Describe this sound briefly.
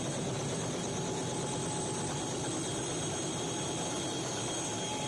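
Small helicopter running on the ground, close by: a loud, steady engine and rotor noise with a high, steady whine.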